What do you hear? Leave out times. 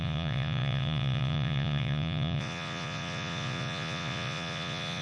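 The engine driving a water tanker's spray pump, running at a steady speed.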